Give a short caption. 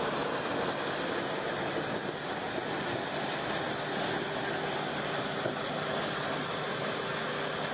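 A Packer 750 horizontal grinder running steadily while grinding wood, its engine and mill making a loud, even mechanical noise with a steady hum, as chips are thrown off the discharge conveyor.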